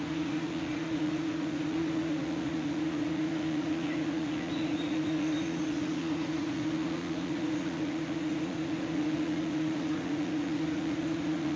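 A steady low hum under an even hiss of noise, like a running motor.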